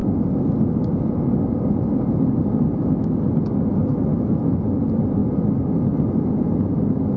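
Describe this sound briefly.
Airbus A320 cabin noise heard from a seat over the wing: the steady, dull rush of airflow and the IAE V2500 turbofan engines during descent, with few high sounds.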